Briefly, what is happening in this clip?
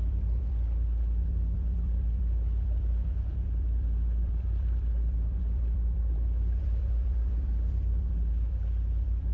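Steady low rumble of a motorboat's engine running at low speed on the water, with the hiss of water alongside.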